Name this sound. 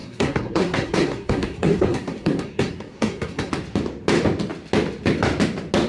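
punches on pads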